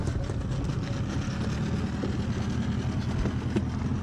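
Outboard motor of an inflatable boat idling steadily with a low, even drone.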